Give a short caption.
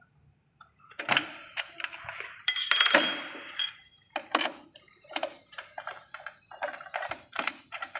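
Metal hand tools and scooter drive parts clinking and knocking in an irregular run.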